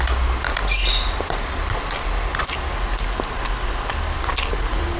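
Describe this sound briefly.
Close-miked eating of spicy instant ramen noodles: wet chewing and mouth clicks, a couple of short slurps, and light clicks of a metal fork against a plastic food container.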